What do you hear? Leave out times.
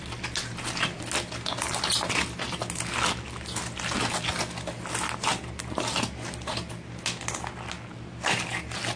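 Hands kneading, squeezing and poking thick glossy slime, a blend of store-bought and homemade slime, giving dense irregular sticky crackles and small popping clicks.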